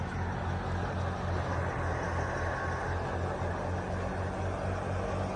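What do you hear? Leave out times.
Fiat 480 tractor's diesel engine running steadily while driving a wheat thresher: a constant throb with a broad rushing noise over it.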